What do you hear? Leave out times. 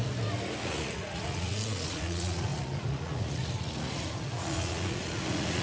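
Several demolition-derby pickup truck engines running and revving hard, their pitch rising and falling as they maneuver, with crowd voices underneath.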